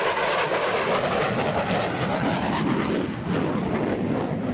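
Fighter jet making a low, high-speed pass: a loud, steady jet roar with crackling.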